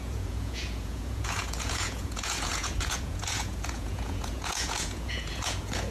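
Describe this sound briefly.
A plastic barrel cube (a 3x3 shape-mod twisty puzzle) being turned by hand: quick irregular clusters of clicks and clacks as its layers turn, with two short pauses.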